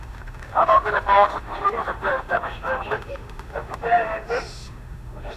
Burniston, UK - Falconry display ... Burniston and District Show ...
Smudge the American barn owl ... falconer with radio mic through the PA system ... lavalier mics clipped to baseball cap ... warm sunny morning ...